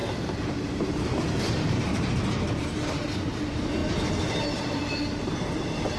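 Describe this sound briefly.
Double-stack intermodal freight cars rolling past close by: a steady rumble of steel wheels on rail with occasional sharp clicks, and a faint high wheel squeal at times.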